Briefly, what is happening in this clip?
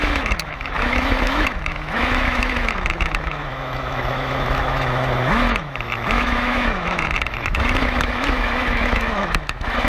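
RC monster truck's motor revving up and falling back again and again as it is driven, heard from a camera on the truck, with constant tyre and chassis rattle and frequent knocks over the ground.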